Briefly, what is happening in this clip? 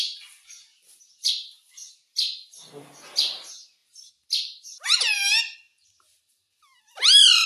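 Indian ringneck (rose-ringed) parakeet calling on and off with short, high chirps, broken up by a few louder shrill calls that swoop in pitch.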